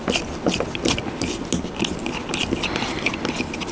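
Small hex driver backing the outer cover screws out of an RC car's plastic differential cup: a run of light, irregular ticks and scrapes from the tool and parts being handled, with one sharper click near the end.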